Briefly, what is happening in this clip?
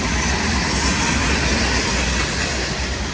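CSX freight train's open-top hopper cars rolling past on the rails: a steady, continuous rumble of wheels on track, heaviest in the deep low end.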